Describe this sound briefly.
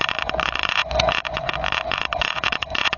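Bicycle riding over a bumpy dirt-and-grass track: constant dense rattling and knocking from the bike over the rough ground, with tyre noise underneath.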